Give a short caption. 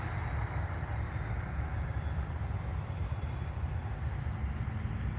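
Jet airliner engines running steadily, a continuous low noise with a hiss over it and no separate events.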